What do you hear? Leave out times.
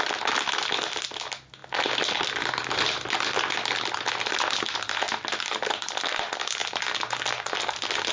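Hands squeezing and crinkling a plastic-wrapped packet of crepe paper.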